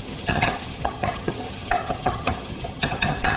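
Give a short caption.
Wooden spatula scraping and knocking irregularly against a frying pan as fried rice is stir-fried, over a steady sizzle.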